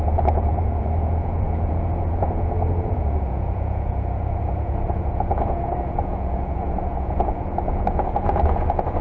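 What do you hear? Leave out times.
Volvo Super Olympian double-decker bus's diesel engine, heard from inside the upper deck.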